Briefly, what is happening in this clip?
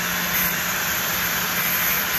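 Handheld angle grinder running continuously with a steady motor whine, its disc grinding against the friction material of car brake pads. The grinding noise swells and eases as the pads are pressed to the disc and moved.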